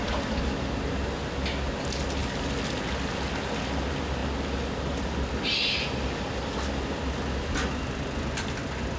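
Steady low rumble of a commercial kitchen's burners and extraction running, with a few light clicks and a short hiss about five and a half seconds in. Near the end, water starts running as if from a tap.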